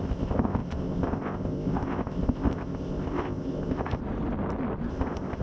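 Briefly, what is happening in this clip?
Wind rushing over the microphone of a moving bike at road speed: a loud, steady roar of air and road noise, with faint ticks scattered through it.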